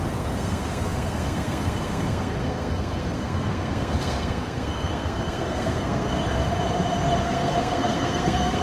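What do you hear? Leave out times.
Siemens Combino D1-class low-floor trams running in street traffic: a steady rumble of wheels and motors.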